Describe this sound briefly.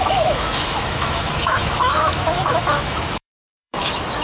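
Hens clucking in short calls, with small birds chirping over a steady outdoor background.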